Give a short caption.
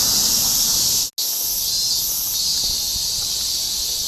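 Steady high-pitched insect chorus.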